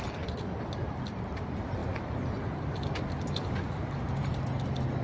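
A steady low motor hum with light metallic jingling and clicks over it; the hum grows firmer about four seconds in.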